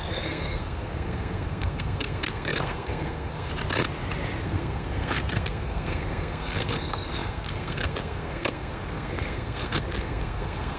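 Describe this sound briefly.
Knife blade shaving curls down a wooden stick to make a feather stick: irregular short scraping strokes, some sharper and louder than others. A steady high insect trill runs behind.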